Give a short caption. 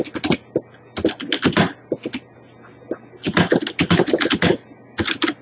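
Typing on a computer keyboard: runs of quick keystrokes broken by short pauses, as a sentence is typed out word by word.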